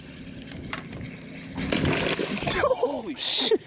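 Steady wind and water noise. About two seconds in comes a sudden splash of a fish striking the topwater lure again, followed by excited shouting.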